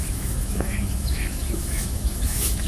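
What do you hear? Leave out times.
Close handling noise from unhooking a small fish and rebaiting a pole-fishing hook.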